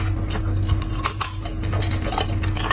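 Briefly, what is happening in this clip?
Hard clear ice being bitten and chewed: a dense, irregular run of sharp crunches and cracks throughout, over a steady low hum.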